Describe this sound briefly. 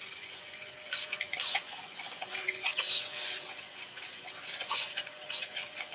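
Razor blade cutting around a cardboard bass port inside a subwoofer cabinet: faint, irregular scrapes and clicks, with a few sharper ticks.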